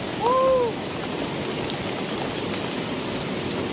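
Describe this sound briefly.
Steady rushing water noise.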